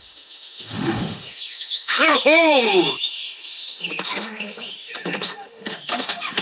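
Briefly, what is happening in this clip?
Birds chirping.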